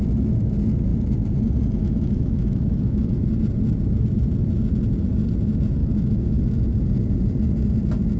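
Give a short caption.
Airliner cabin noise in flight: the steady low rumble of jet engines and rushing air heard from a window seat.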